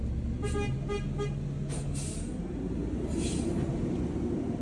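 A horn beeping four quick short toots about a second in, over a truck engine running steadily, followed by two short bursts of hissing.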